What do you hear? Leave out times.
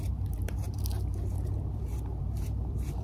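A tint brush scraping and dabbing bleach paste onto a wig's lace.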